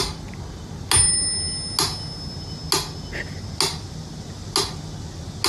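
Sharp, evenly spaced ticks, about one a second, each with a brief metallic ring; about a second in, one tick leaves a short bell-like ring.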